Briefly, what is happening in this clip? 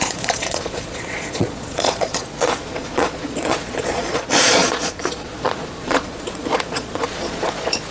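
Close-miked crunching and chewing of a BHC Bburinkle fried chicken drumstick with a crisp, seasoning-dusted coating.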